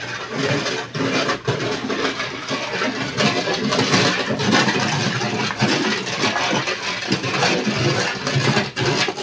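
A spoon stirring milk and sugar in a cooking pot: an irregular swishing and scraping, a little louder from about three and a half seconds in.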